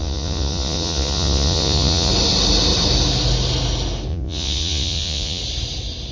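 Savannah monitor lizard hissing: a long, loud breathy hiss that breaks off briefly about four and a half seconds in, then a second hiss that fades near the end, over a steady low rumble.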